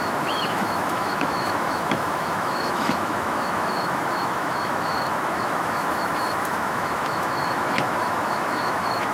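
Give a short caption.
Outdoor evening insect chorus.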